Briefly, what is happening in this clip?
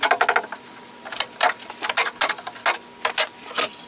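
Pallet-board slats being handled, knocked together and set down on a wooden workbench: irregular wooden knocks and clatter, some sharp and loud, over a faint steady hum.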